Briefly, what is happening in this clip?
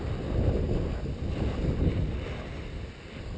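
Wind rushing over an action camera's microphone while skiing downhill, mixed with skis sliding on packed snow; the rushing swells and eases with speed and turns.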